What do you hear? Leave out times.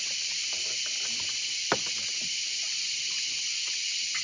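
A steady high-pitched hiss of a jungle insect chorus, with the soft rustle of a gill net and a few knocks as a fish is worked free of the mesh against the side of a small boat.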